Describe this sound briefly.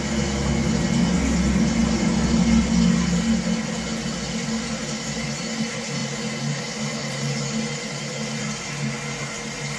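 Low-level Neon plastic toilet cistern refilling.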